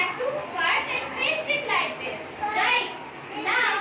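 Young children's voices talking, with continuous chatter and speech throughout.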